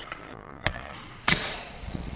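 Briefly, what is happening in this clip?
Fingerboard tricks on a hard tabletop: the tiny wheels rolling across the surface, broken by several sharp clacks of the deck snapping and landing.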